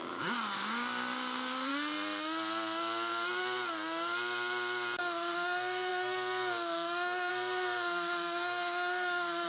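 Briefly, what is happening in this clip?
Two-stroke chainsaw cutting into a log at steady high revs.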